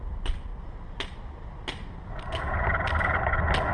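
Hiking pole tips clicking on asphalt about every two-thirds of a second. About two and a half seconds in, a loud rattling rolling noise from a manual wheelchair moving over the pavement close by begins, and the pole clicks go on over it, some in quick pairs.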